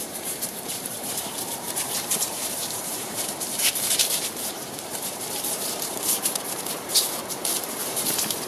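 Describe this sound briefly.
Soft crunching and patter of paws and footsteps in a thin layer of snow over grass: a run of small crackles.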